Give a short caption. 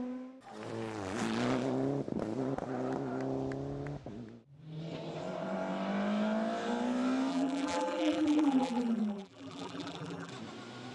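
Rally cars at full throttle on a gravel stage, among them a Suzuki Swift and a Mitsubishi Lancer Evolution. The engines rev up and drop back at each gear change, in a run of short passes cut abruptly one after another.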